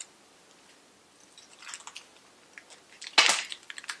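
Play Foam bead modelling compound being handled and pulled apart by hand: a few faint sticky clicks, then a louder crackle about three and a half seconds in and a string of small clicks. The foam beads are clumped and glued together rather than loose.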